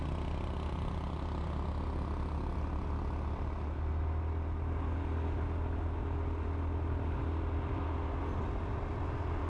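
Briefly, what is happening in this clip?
Motor vehicle engine running steadily while driving, a continuous low drone under road noise.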